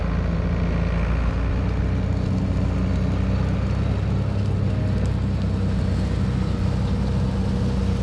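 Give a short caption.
Ford farm tractor's engine running steadily under load, driving a pull-type forage harvester through the PTO as it chops grass and blows it into the trailing forage wagon.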